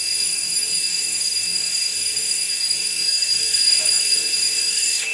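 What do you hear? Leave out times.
Metal lathe running with a steady high-pitched whine while a carbide tool turns a taper on a metal bar.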